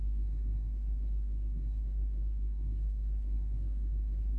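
Steady electrical mains hum with its evenly spaced overtones, with a few faint clicks from a computer mouse scattered through it.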